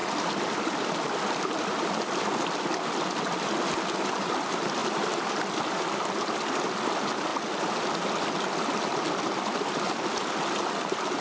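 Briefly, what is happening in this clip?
Rocky mountain stream running over boulders in small cascades: a steady rush and splash of water.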